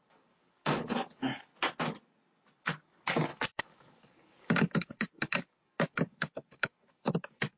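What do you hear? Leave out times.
Irregular clusters of sharp clicks and taps from a laptop being typed on and handled close to its built-in microphone, with silent gaps between them.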